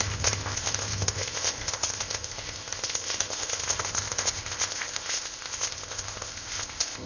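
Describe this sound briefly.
Slices of Chinese New Year cake sizzling and crackling in hot oil in a wok.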